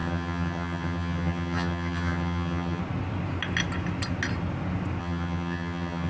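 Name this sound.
spoon and pot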